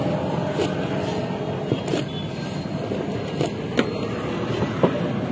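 A large knife cutting a pizza on a foil paper plate: about half a dozen sharp, irregular clicks as the blade comes down through the crust onto the plate. Steady road-traffic noise runs underneath.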